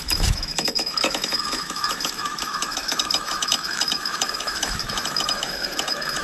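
Spinning reel on a fishing rod being cranked steadily to wind in the line, its gears whirring with a fast run of clicks; it starts just after the beginning, with a soft low bump about half a second in.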